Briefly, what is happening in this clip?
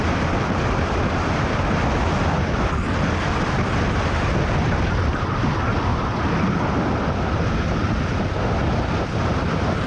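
Racing kart engine running hard at speed, heard from a camera mounted on the kart, mixed with heavy wind noise.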